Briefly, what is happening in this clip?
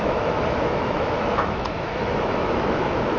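Steady roar of rooftop air-conditioning equipment running, mostly fan noise, with a few light clicks over it.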